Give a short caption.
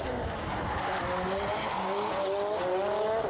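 Nissan S13 drift car engines revving hard, the pitch rising and falling over and over as the throttle is worked through the slides, with tyre squeal.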